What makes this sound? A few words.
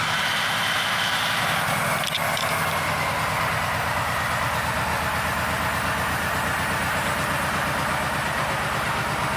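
motorcycle engine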